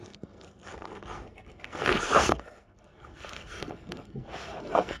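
Irregular rustling and scraping handling noise on a handheld phone's microphone, loudest in a burst a little over one and a half seconds in, with smaller bursts later on.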